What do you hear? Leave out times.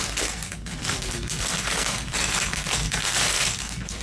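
Clear plastic packaging crinkling and rustling in the hands as a strip of small bagged diamond-painting drills is unwrapped, with many small sharp crackles.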